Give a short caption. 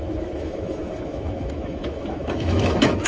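Fishing boat under way: a steady low engine drone and water rushing past the hull.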